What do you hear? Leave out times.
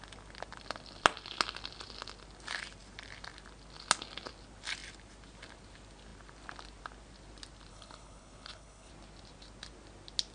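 Glossy slime being squeezed out of a piping bag onto a plate: irregular wet crackling and sharp pops of air.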